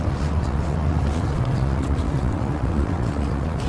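Steady low room hum with a few faint small clicks and rustles from hands pressing moss and potting soil around a succulent in a small pot.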